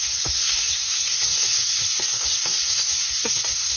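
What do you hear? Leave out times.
Whole spices crackling and popping in hot oil in a nonstick kadai.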